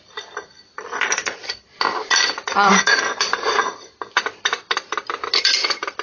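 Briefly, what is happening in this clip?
Shards of a broken ceramic mug clinking against each other and the tiled floor as they are handled, in several clusters of quick clicks.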